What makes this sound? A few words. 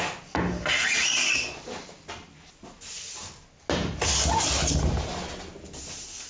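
hand plane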